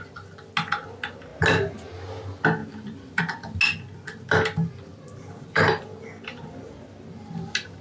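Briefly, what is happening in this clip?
A flathead screwdriver and a small slotted steel screw clicking and tapping against an iron coffee grinder as the screw is set in and driven home.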